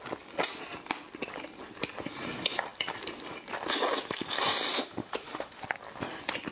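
Close-miked eating: wet chewing and slurping of noodles, with many short clicks and taps. Near the end comes a bite into a sauce-covered braised chicken drumstick.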